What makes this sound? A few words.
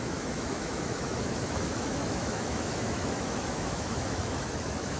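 creek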